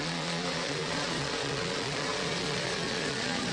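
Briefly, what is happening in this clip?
A Pro Street 4x4 pulling truck's engine held at high, steady revs under full load as the pickup drags the weight-transfer sled.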